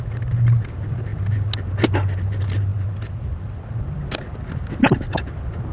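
Small clicks and taps from soldering wires into a metal connector plug held in a vise, the loudest a pair of sharp clicks about five seconds in. A faint low hum runs through the first three seconds.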